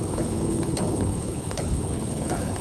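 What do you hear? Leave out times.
Egg and bread frying in butter in a small pan on a portable gas-canister stove: scattered crackling pops, over a steady low hum.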